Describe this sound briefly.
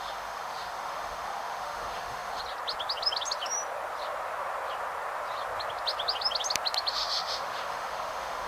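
European goldfinch twittering.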